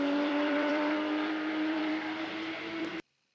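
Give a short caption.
Hill-climb race car engines revving hard, the pitch climbing through each gear and dropping at every shift.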